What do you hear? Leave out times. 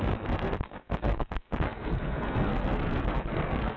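Loud rushing wind noise on the microphone of a small RC sailboat's onboard FPV camera, with many brief dropouts.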